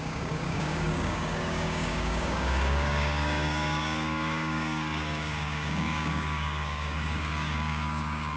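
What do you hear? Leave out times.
Small gasoline engine of a vibrating power screed running steadily at high speed, shaking the screed blade as it is drawn across wet concrete.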